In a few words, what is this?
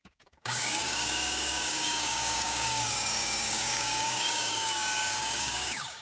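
power tool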